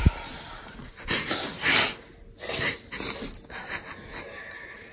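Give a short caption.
Breathy gasps, sniffs and heavy breaths at close range, coming in short bursts.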